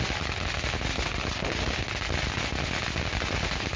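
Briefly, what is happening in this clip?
Dragon Fireworks 'Dragon Fountain' ground fountain firework spraying sparks with a dense, continuous crackle of many fine pops.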